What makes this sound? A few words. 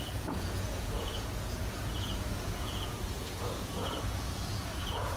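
insect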